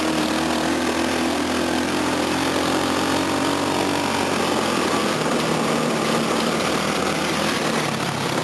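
Go-kart's 10 hp small engine running steadily under throttle, its pitch shifting slightly during the first few seconds.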